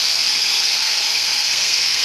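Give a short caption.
Band sawmill running, its blade sawing through a mahogany log.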